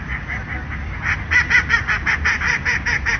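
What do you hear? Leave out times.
A flock of ducks quacking in rapid runs of calls, in three bouts with short lulls between them.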